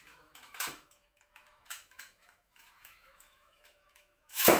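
Scattered small plastic clicks as a Beyblade top is fitted onto its launcher, then about four and a half seconds in a sudden loud burst of noise as the top is launched and hits the plastic stadium.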